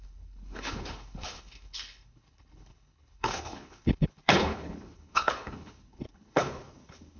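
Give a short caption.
Cardboard box being handled and set down on a desk: rubbing and scraping.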